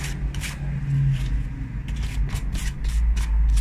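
Hands handling paper craft pieces: thin tissue paper rustling and being pulled away, with irregular light clicks and scrapes against paper boxes, over a low steady hum.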